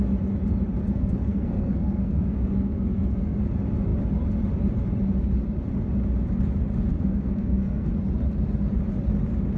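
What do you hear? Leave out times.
Airbus A320neo on its takeoff roll, heard in the cabin over the wing: the engines run at takeoff thrust as a loud, steady deep drone with a hum, mixed with rumble from the runway.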